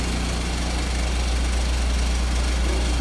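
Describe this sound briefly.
Jeep CJ5 engine running, with new spark plugs and a new valve cover gasket.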